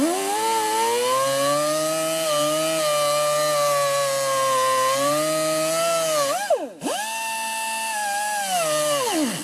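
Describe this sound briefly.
A small electric grinder cutting into the minivan's sheet-metal floor pan to lengthen a seat-bolt hole.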